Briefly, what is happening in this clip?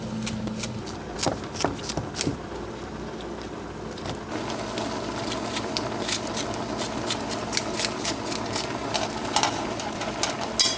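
Kitchen work: a run of sharp clinks and knocks of dishes and utensils.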